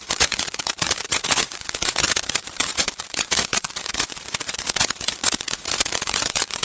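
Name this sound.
crackle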